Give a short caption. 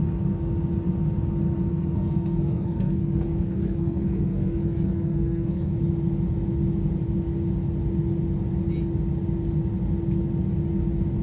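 Airbus A320-214 cabin noise from its CFM56 jet engines at low ground power.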